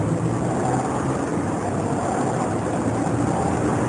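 Steady background noise: a low hum with an even hiss over it, and no distinct sounds standing out.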